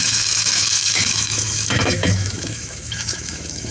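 Single-ring propane burner hissing under a pot while it is turned down: a few clicks come about two seconds in, and after them the hiss drops much quieter.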